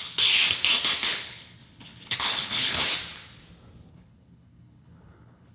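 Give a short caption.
Protective plastic film being peeled off a clear plastic insert panel.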